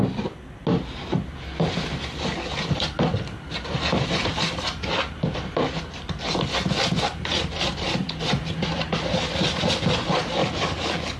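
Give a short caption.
Putty knife stirring and scraping powdered wall filler with water in a mortar tub, mixing it toward a paste: a run of rapid, uneven scrapes with sharp knocks of the blade against the tub.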